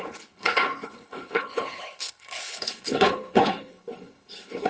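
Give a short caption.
Clinks, knocks and scrapes of old brass toilet fittings against porcelain, some strikes ringing briefly.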